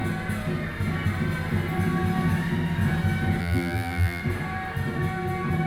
Sec., Hankou St., Wanhua Dist., Taipei City - Traditional temple festivals
Firework, Traditional temple festivals, Binaural recordings, Sony PCM D50 + Soundman OKM II, ( Sound and Taiwan - Taiwan SoundMap project / SoundMap20121115-2 )